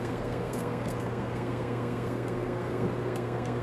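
Steady low hum in the room, with a few faint light clicks as bolts are unscrewed by hand from the cap of a brass reduced pressure backflow preventer.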